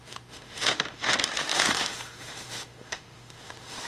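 Irregular crinkling and rustling close to the microphone, with a short click near the end: handling noise rather than speech.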